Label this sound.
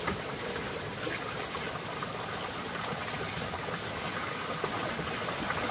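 water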